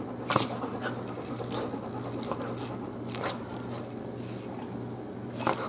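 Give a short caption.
Great Pyrenees puppy's collar tags clinking and its paws tapping on a hardwood floor in a few short, sharp bursts as it pounces and paws.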